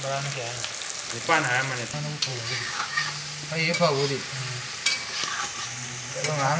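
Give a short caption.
Cubes of pork belly sizzling and crackling as they fry in their rendered fat in a wok, with the scrape of stirring. Wavering pitched tones come and go in the background.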